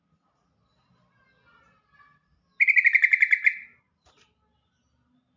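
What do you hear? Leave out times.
Yellow-vented bulbul (trucukan) singing.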